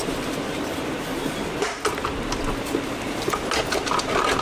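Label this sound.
metal tools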